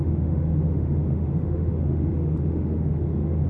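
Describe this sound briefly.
Cabin noise of a Boeing 737-800 in flight, heard at a window seat over the wing: its CFM56 turbofan engines and the airflow past the fuselage make a steady, even noise that sits low, with a low hum underneath.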